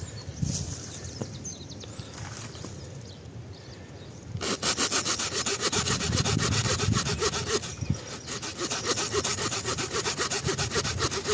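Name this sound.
pocketknife saw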